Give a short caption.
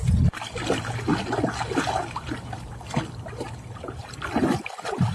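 A German Shepherd x Belgian Malinois and a Siberian Husky wading through shallow water, their legs making a run of small, irregular splashes and sloshes.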